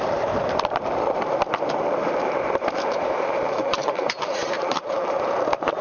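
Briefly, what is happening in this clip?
Skateboard wheels rolling over concrete, a steady rumble broken by many sharp clacks and knocks of the board, its trucks and tail hitting the ground, the rail and the ledge.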